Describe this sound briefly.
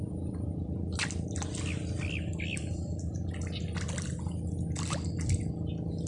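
Steady low background rumble.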